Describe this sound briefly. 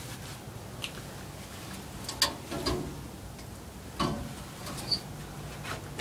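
Handling noise from a phone moving about in a truck cab: a few light, separate clicks and rustles.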